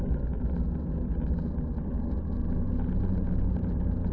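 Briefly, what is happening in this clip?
Snowmobile engine and track running steadily at riding speed, heard from on board the machine.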